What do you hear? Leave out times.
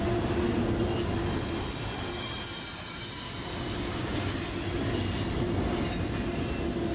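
Double-stack intermodal well cars of a freight train rolling past close by: steel wheels squealing against the rails in several steady high tones over the steady grinding clatter and rumble of the cars.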